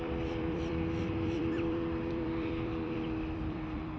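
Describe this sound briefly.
Mercury 125 HP outboard motor running at cruising speed: a steady engine tone over a broad rush of noise.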